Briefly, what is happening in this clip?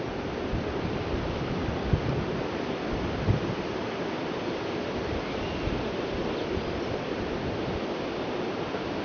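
Steady rushing noise of wind and sea surf along a seafront, with a few low thumps of wind buffeting the microphone.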